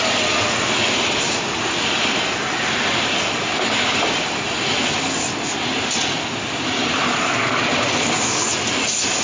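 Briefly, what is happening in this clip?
An ICE high-speed train passing at speed, its wheels clattering over the rail joints in a regular beat.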